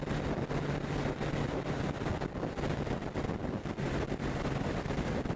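Wind blasting over the microphone while a 2001 Suzuki Hayabusa's inline-four engine holds a steady drone at highway cruising speed on a wet road.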